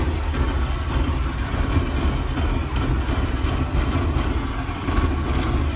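Boat engine running steadily while the boat is under way, a deep, even rumble.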